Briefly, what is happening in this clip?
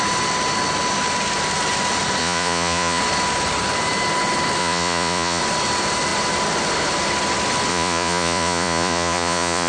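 Navy MH-60S Seahawk helicopter hovering, heard from inside the open cabin door.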